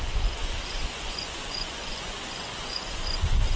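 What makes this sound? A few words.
cricket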